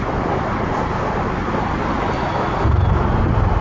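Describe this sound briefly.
Motorcycle riding noise in city traffic: a steady rush of wind and road noise.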